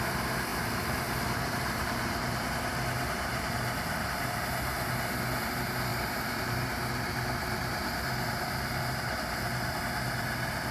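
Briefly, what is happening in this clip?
Bizon Z056 combine harvester at work: its six-cylinder diesel engine and threshing machinery make a steady drone.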